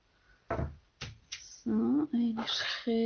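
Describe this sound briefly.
A woman's voice humming two short steady notes, between a few dull knocks on the work table.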